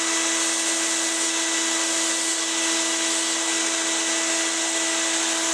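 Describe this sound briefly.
Bench power tool running with a steady motor hum and a high hiss while a stainless steel knife blank is fed against its narrow moving band to shape the blade profile.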